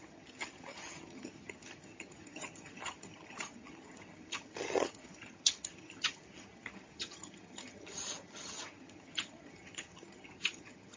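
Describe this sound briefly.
Close-miked eating sounds of instant noodles in spicy broth.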